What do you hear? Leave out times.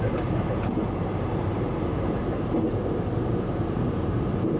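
Passenger train running at speed, heard from inside the car: a steady low rumble with a few faint knocks.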